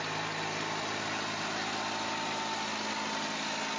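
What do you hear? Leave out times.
John Deere 330 combine harvester's engine running steadily as the machine drives past.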